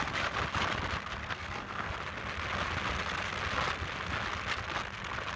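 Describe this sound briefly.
Speedboat running fast across open water.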